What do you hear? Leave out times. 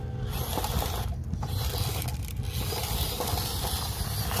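Hobby Plus CR-18 1/18-scale RC crawler working over a rocky dirt trail: tyres scraping and crunching on dirt and stones, with scattered sharp clicks, over a steady low rumble.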